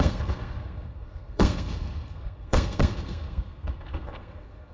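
Aerial firework shells bursting overhead: about five sharp bangs at irregular intervals, two of them close together midway, each trailing off in a fading rumble, with a few faint crackles between.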